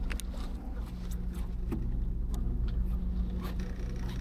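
Fishing boat's engine running, a steady low drone, with faint scattered clicks and taps on top.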